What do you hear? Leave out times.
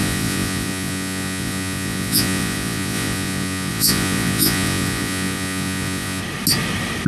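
Computer mouse clicking, about eight single sharp clicks at uneven intervals.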